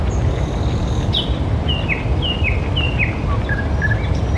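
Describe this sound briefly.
Songbirds singing in spring: a scattering of short chirps, whistled notes and quick trills from several phrases.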